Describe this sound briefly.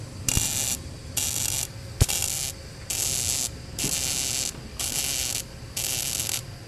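Tenya Smart MIG 265 welder stitch-welding in short bursts.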